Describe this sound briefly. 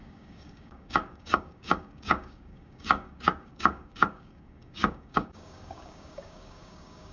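Kitchen knife chopping sheets of fish cake on a wooden cutting board. A few scattered knocks come first.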